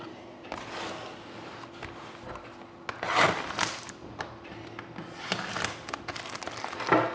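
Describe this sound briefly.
Plastic-wrapped trading card packs and their cardboard box being handled.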